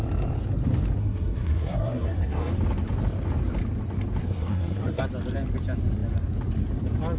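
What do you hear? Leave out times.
A car driving on a dirt road, heard from inside the cabin: a steady low rumble of engine and tyre noise that runs on without a break.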